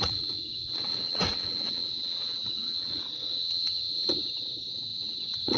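Crickets calling at night: a steady, unbroken high-pitched trill, with a few soft knocks from digging or handling.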